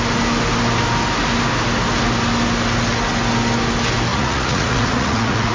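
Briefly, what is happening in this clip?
Old John Deere combines running while harvesting: a steady diesel engine hum with the rush of the threshing machinery.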